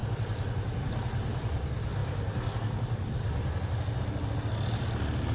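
Yamaha FZ25 single-cylinder motorcycle running as it is ridden slowly, heard as a steady low rumble from the handlebar-mounted camera's microphone.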